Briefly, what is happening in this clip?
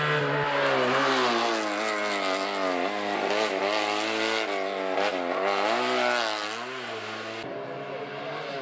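Fiat 500 racing cars driven hard through a hairpin one after another, their engines revving up and dropping again and again as they brake, shift and accelerate. Two cars are heard, each growing loud as it passes.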